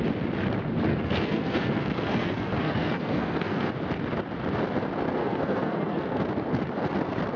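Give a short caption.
Strong force-6 wind blowing across the microphone, a steady, loud rumbling noise with no break.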